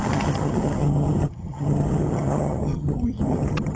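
Loud wind rush buffeting a GoPro's microphone during a rope-jump free fall and swing. The rush dips briefly about one and a half seconds in and again near three seconds.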